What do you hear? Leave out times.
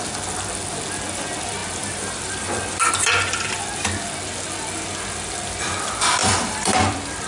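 Vegetable oats simmering in a steel pan with a steady bubbling hiss.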